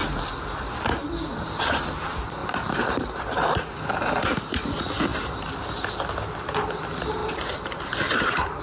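Cardboard box of Kinder Surprise eggs being cut open with scissors and its flaps pulled open and handled: a run of sharp clicks and taps with cardboard rustling in between.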